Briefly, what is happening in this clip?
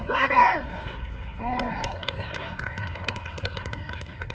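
Sideline spectators' voices.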